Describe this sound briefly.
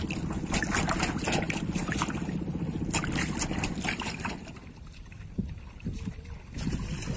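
Water sloshing and splashing at the surface around floating balloons, with wind on the microphone.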